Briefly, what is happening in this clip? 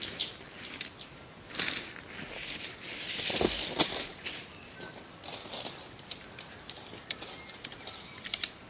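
A small tent being pitched: nylon tent fabric rustling and being shaken out and handled, with sharp clicks and taps from the tent poles.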